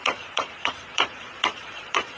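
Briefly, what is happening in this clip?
A pen tapping against a writing board as words are handwritten.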